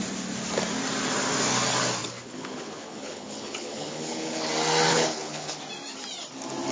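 Motor vehicles passing by: one fading out about one and a half seconds in, then a louder one whose engine pitch rises, peaks about four and a half seconds in and drops away.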